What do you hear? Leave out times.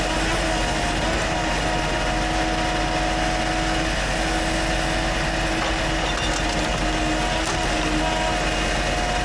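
Timber truck's engine and crane hydraulics running steadily while the truck-mounted loader unloads pine logs; the hydraulic whine shifts up and down in pitch several times as crane functions are worked. A few light knocks come through.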